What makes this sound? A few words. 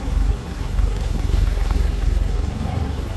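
tractor engine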